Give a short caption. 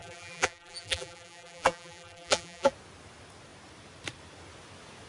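Hatchet chopping into a weathered split log.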